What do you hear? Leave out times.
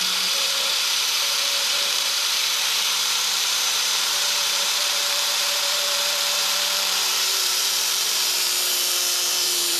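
Small handheld grinder running at full speed, its disc cutting a screwdriver slot into a seized steel screw head on a mower deck. The whine dips while it bites.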